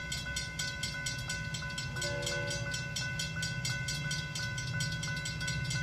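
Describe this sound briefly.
Diesel freight train approaching with a rumble that grows louder.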